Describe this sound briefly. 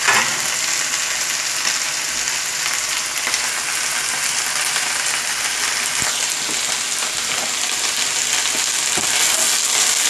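A pan of grated potato, sweet potato, bacon and onion sizzling on the stove.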